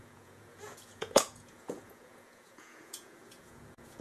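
A few sharp clicks and knocks of hard objects being handled and set down on a plastic tabletop. The loudest knock comes about one and a half seconds in.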